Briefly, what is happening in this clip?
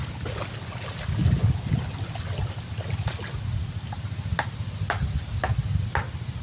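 Wind buffeting the microphone with water sloshing as a man wades into shallow water.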